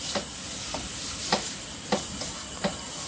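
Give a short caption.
A broom scrubbing wet floor tiles: scattered knocks and scrapes.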